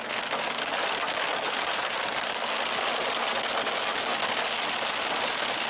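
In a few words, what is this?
rain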